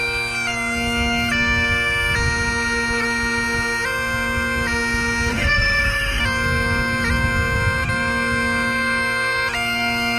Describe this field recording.
Bagpipes player in front of the sea, in front of Pen Hir, Recorded with zoom H6 and wind